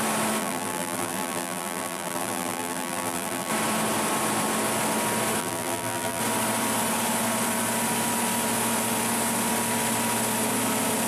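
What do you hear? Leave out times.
Ford LSG-875 7.5-litre V8 natural-gas engine of a Kohler 100 kW standby generator set running steadily at its rated speed, with the generator putting out 60 Hz.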